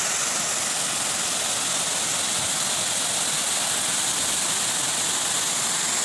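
Steady rush of runoff water pouring down a rock face and streaming over fallen rocks and debris, loud and unbroken.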